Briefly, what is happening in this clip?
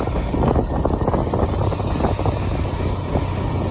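Wind rushing and buffeting on the microphone of a moving motorcycle, with the machine's engine and road noise running underneath.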